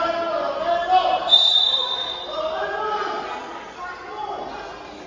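Young players' voices calling out in an echoing gym hall, mixed with a volleyball being hit and bouncing on the court. A brief, thin high squeak comes about a second in.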